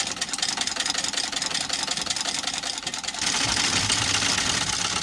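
Singer sewing machine stitching at speed: a fast, even mechanical clatter of the needle and works, getting louder about three seconds in.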